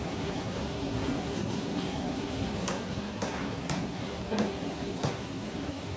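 Steady rushing noise of an oak fire burning inside a 500-litre barrel as it is charred, over a low hum. Five sharp knocks come about every half second, starting a third of the way in.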